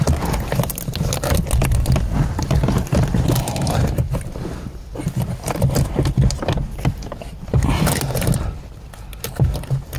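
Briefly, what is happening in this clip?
Gloved hands handling hard plastic trim pieces.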